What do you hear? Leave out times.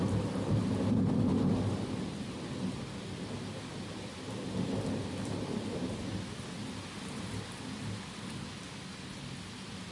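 Steady rain of a heavy thunderstorm.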